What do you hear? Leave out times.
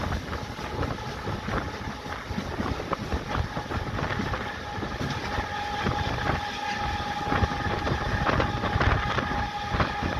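MEMU electric train running along the track, heard from inside a coach at an open door.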